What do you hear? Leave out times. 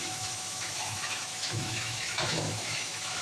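20 HP multipurpose shredder running and chewing up pieces of polyethylene drums, a steady noisy churn broken by irregular cracks and crunches as the plastic is torn apart.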